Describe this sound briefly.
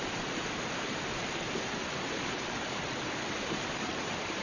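Waterfall: a steady, unbroken rush of falling water, even throughout with no separate splashes or other events.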